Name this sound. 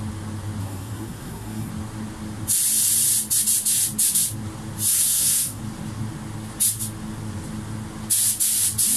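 spray gun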